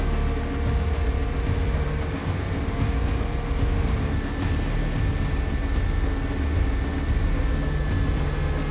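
A 500-size RC UH-60 Black Hawk scale helicopter in flight, heard from its onboard cockpit camera. A steady whine from the drive and rotor sits over a heavy rush of rotor wash, and the whine shifts pitch about four seconds in.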